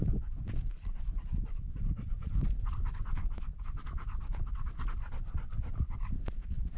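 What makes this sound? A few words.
dog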